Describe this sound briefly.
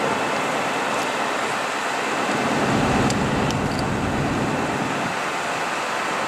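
Metra bi-level commuter train running on the tracks, a steady rushing noise.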